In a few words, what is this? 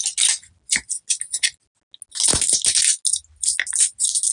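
plastic wrapper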